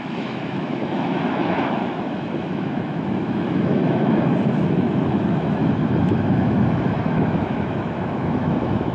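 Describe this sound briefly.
Jet engines of a Boeing 737 airliner running, a loud steady rush.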